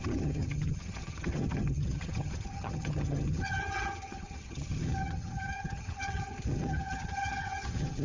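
Mountain bike rattling down a rough trail with wind rumble, then from about halfway a disc brake squealing in short repeated squeals at one fixed pitch as the rider brakes on and off.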